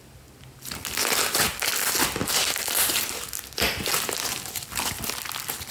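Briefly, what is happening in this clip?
Hands squeezing, pressing and stretching thick orange slime studded with small beads, giving irregular wet pops and clicks in bursts.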